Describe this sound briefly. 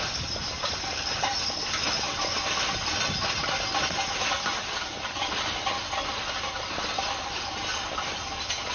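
Hooves of a six-horse team clip-clopping on a dirt road, mixed with the metal rattle and clank of the steel disc harrow they are pulling, slowly fading as the team moves away.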